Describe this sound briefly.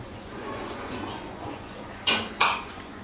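Kitchen handling sounds.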